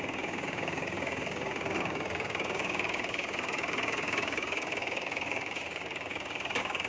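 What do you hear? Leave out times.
Mahindra tractor's diesel engine running steadily, powering a PTO-driven jute ribbon extraction machine.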